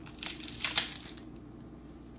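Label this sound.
foil wrapper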